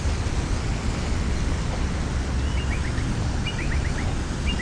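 A bird calls three times, about a second apart, in the second half. Each call is a short high note followed by a quick run of three or four chirps, over a steady low rumble of city traffic.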